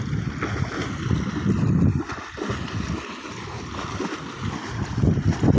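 Marwari horse wading through a shallow river, its legs splashing and churning the water, over a low, uneven rumble.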